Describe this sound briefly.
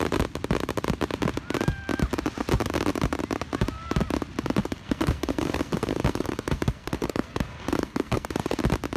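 Fireworks going off.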